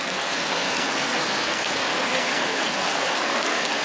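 Fountain water splashing down a small stone cascade into a pool, a steady rushing.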